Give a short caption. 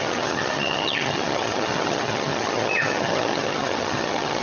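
Breeze in the eucalyptus treetops, a steady rushing noise.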